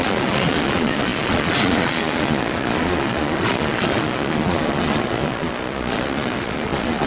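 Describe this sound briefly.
Toyama Chiho Railway 14760-series electric train running over jointed track and points: a steady running hum with many sharp wheel clicks over the rail joints.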